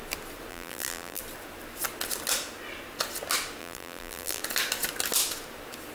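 Tarot cards being handled and laid down: a string of about ten sharp, separate card clicks and snaps spread unevenly over a few seconds.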